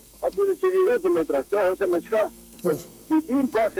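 A single voice singing in short phrases with held, wavering notes, with no instruments showing.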